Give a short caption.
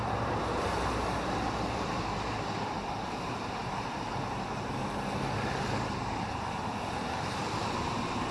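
Street traffic on a wet road: a steady hiss of tyres on wet asphalt.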